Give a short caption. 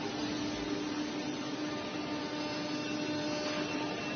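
A Chang Feng five-axis CNC wood router's spindle running and milling a curved wooden workpiece: a steady whine over dense cutting noise.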